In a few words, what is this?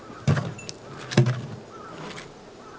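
wind chime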